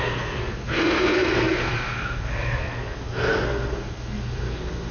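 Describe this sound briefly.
A man breathing hard as he flexes: a run of about six forceful breaths and exhalations.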